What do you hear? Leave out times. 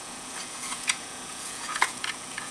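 Light, irregular clicks and taps of a grid-tie inverter's metal case and end panel being handled and fitted together.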